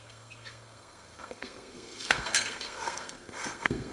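Metal kitchen utensils clinking and knocking against steel bowls and dishes. It is faint for the first two seconds, then there are several sharp clicks and knocks.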